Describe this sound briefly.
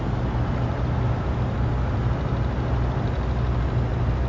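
Diesel engines of a Hitachi tracked excavator and a backhoe loader running steadily as the machines work, a low, even engine hum.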